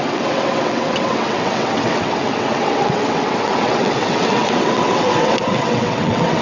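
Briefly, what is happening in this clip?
Go-kart engines running around the track, a steady drone whose pitch drifts slowly up and down.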